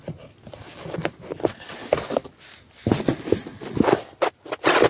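Bathtub drain fitting being handled and fitted into the tub's drain hole: irregular scrapes, clicks and light knocks, busier in the second half, with the sharpest knock about four and a half seconds in.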